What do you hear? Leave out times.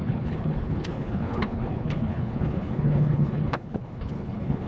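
Metal clanks, clinks and scrapes of tools and parts as a manual transmission is worked loose and lowered out from under a car on a floor jack.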